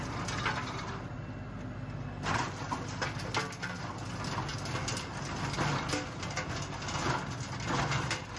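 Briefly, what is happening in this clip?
Compact tractor's diesel engine running steadily under load as its rear rototiller churns new ground, with frequent irregular cracks and knocks as the tines chop through roots and stones in the soil.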